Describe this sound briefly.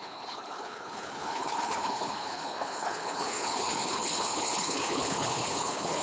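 Portland Streetcar tram passing close on its rails.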